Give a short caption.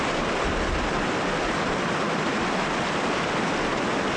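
Steady rush of the Virgin River's fast-flowing water through the canyon, an even hiss that holds level without let-up.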